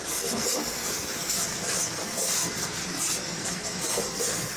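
Fuji SMT assembly-line machinery running: a steady mechanical hum with uneven high hissing pulses, two or three a second.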